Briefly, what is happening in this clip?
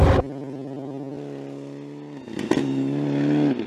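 Classic Toyota Celica rally car's engine revving hard at speed, its pitch rising and falling with the throttle and gear changes.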